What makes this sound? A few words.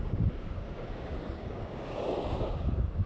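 ocean waves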